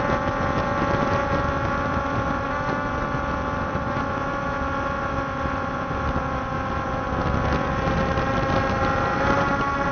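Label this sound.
drone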